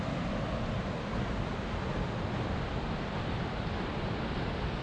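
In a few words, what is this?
river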